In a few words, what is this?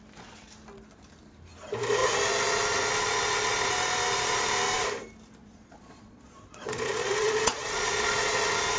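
leather machine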